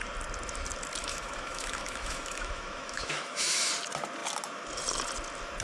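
Hot water poured from a vacuum flask into a small plastic cup, followed by a short hissing sip about three seconds in, with a few light clicks of the cup and flask lid near the end.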